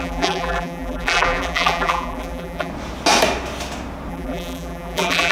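A few separate knocks and clicks, then near the end a fast run of keystrokes on a Tecware Phantom RGB mechanical keyboard.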